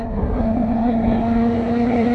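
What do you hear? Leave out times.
2014 Corvette Stingray's 6.2-litre LT1 V8 with its exhaust valves open, heard from the open-roof cabin while driving through the gears of its seven-speed manual. The engine note climbs slowly in each gear and changes at about six shifts; several of them show a quick dip and a sharp rise in revs, the automatic rev matching blipping the throttle. Wind and road noise run underneath.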